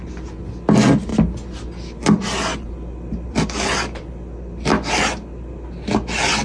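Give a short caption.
Chef's knife drawing scoring cuts through raw nopal cactus pads and knocking on the cutting board, about a dozen irregular strokes.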